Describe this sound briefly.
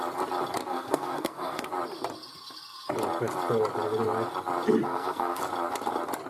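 Chad Valley Auto 2 toy washing machine on its main wash tumble: the small motor whines with a wavering pitch while the plastic drum rattles and clicks as it turns the clothes.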